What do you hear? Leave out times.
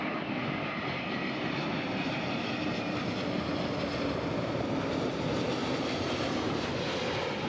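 Airbus A350 XWB's Rolls-Royce Trent XWB jet engines roaring as the airliner passes low overhead on approach.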